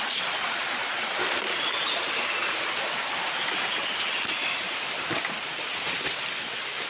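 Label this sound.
footsteps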